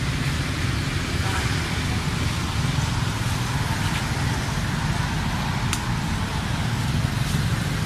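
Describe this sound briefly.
Steady low outdoor rumble with a few faint ticks and faint distant voices.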